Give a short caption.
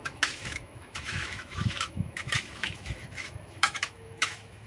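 Metal trowel scraping and clinking in wet concrete and gravel around a steel rebar cage. It comes as a series of short, irregular scrapes and taps with brief pauses between them.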